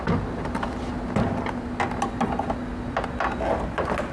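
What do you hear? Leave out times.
Plastic factory clips popping loose as a Jeep Cherokee XJ door panel is pulled off the door: an irregular string of sharp clicks and snaps.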